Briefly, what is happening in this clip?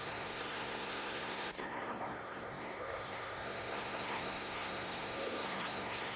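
Steady, high-pitched chorus of night insects such as crickets, trilling continuously.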